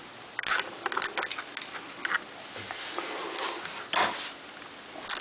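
Handling noise from a handheld camcorder: a scatter of short sharp clicks and knocks over a quiet room background, the loudest single knock about three and a half seconds in and a quick cluster near the end.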